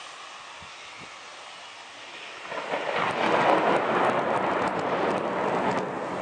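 Thunder: about two and a half seconds in, a rumble starts suddenly, swells, holds for about three seconds and then fades away, over a faint steady hiss.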